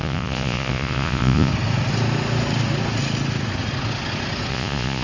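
Small van and motorcycles driving slowly past close by, their engines running at low speed over steady road-traffic noise.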